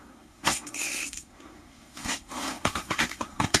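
A large fish, just landed, flopping on the ice: a short scuff about a second in, then a quick irregular run of sharp slaps and clicks over the last two seconds.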